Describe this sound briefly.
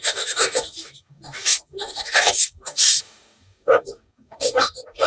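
Broad-nib fountain pen writing cursive on steno notebook paper: faint, quick scratches of the nib in short strokes with brief pauses between words.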